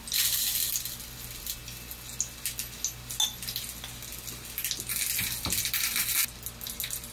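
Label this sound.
kitchen sounds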